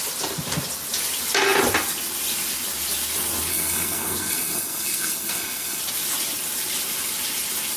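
A metal lid clatters down onto a cooking pan about a second in, a short rattle after a few light knocks, over a steady low hiss.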